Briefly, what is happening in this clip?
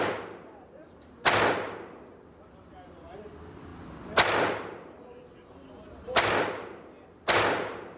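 Ruger Mark IV .22 LR pistol firing about fifteen single shots at an uneven pace, each one echoing in the indoor range.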